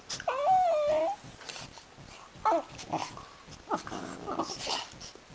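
A French bulldog and a Maltese terrier play-wrestling: one of the dogs gives a long, wavering whine about half a second in, then a few short whimpers around three seconds in, with short noisy breaths and scuffles after.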